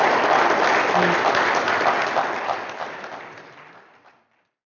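Audience applauding in a hall, with dense clapping that dies away after about three seconds and is cut off shortly after.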